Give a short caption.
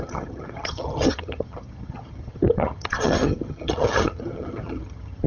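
A woman slurping and chewing spicy instant noodles close to a clip-on microphone. Frequent short wet mouth clicks and smacks.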